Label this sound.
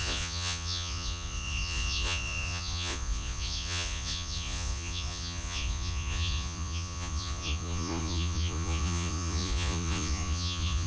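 plastic bag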